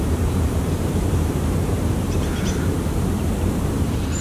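Outdoor ambience: a steady low rumble of wind on the microphone, with a faint short bird chirp about two and a half seconds in.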